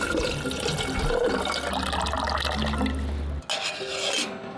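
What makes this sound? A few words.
water tap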